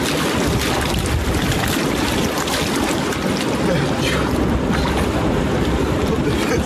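Shallow mountain river rushing over rocks, with repeated splashing as bathers throw water over themselves and move about in it.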